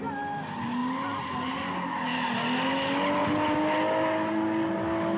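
Drift car sliding sideways: the engine is held high at full throttle with its pitch climbing steadily, and the tyres scrub and squeal as they spin in smoke.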